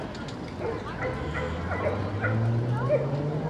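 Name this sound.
dog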